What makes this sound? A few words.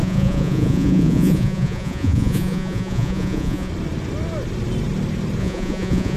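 traffic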